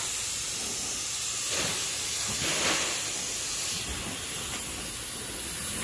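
Gravity-feed compressed-air spray gun hissing steadily as it sprays primer onto a car's body panel.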